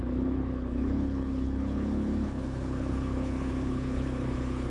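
ATV (quad bike) engine running steadily while riding at low speed; its engine note changes about halfway through.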